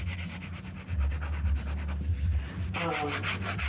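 Pencil sketching on a journal page: a run of quick, even strokes scratching across the paper.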